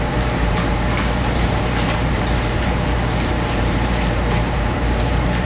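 Steady low hum and hiss of room background noise, with a few faint rustles.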